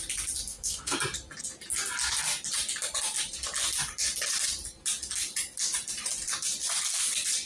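Close-up eating sounds: a steady stream of short, irregular wet clicks and smacks from chewing and from fingers picking flesh off a smoked milkfish.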